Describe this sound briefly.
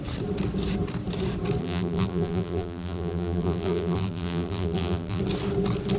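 Fabric scissors snipping through woven cotton along a seam allowance, trimming it down: a run of quick, irregular blade clicks over a low steady hum.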